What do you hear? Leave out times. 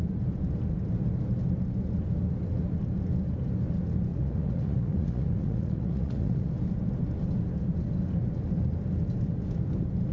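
Steady low rumble and whir of a jetfoil's gas-turbine waterjet propulsion, heard inside the passenger cabin while the craft cruises at speed.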